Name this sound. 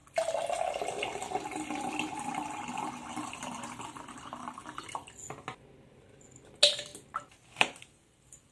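pouring and stirring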